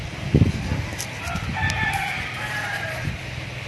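A rooster crowing once, a single call about two seconds long starting around one and a half seconds in. A brief low thump comes shortly before it.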